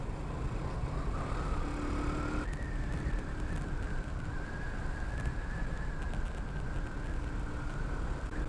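Motorcycle engine running at a steady cruising speed, its whine holding level after stepping up in pitch about two and a half seconds in, under heavy wind rush on the microphone from the bike's motion.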